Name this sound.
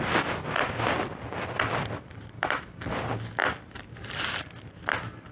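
pop-it toy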